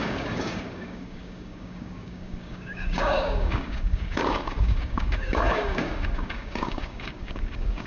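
Tennis rally on a clay court: a series of sharp racket-on-ball strikes, roughly one a second, beginning about two and a half seconds in after a quiet start.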